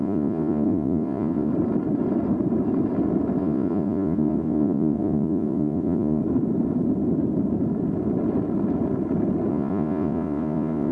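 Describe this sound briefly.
The YS .45 model glow engine of a radio-control F-16 scale jet, driving a pusher propeller, running at high throttle in flight with a steady buzzing drone.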